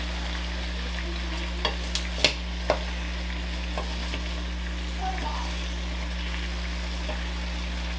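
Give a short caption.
A wooden spoon stirring chopped carrot, onion and celery in a stainless steel saucepan.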